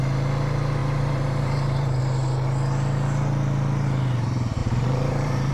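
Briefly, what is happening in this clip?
Polaris Sportsman 570 ATV's single-cylinder engine running at a steady, high-held speed under throttle as the quad, stuck in a mud rut, is pulled out.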